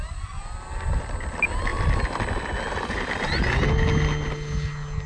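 Electric motor and propeller of an E-flite P-39 Airacobra RC plane taking off and climbing out. It is a propeller whine that starts suddenly, bends in pitch as the plane passes and is loudest about three and a half seconds in. Wind rumbles on the microphone underneath.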